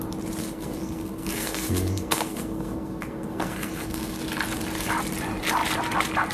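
A small item in a plastic bag being handled and unwrapped: plastic crinkling and light clicks, mostly in the second half. There are two short hummed voice sounds near the start, over a faint steady hum.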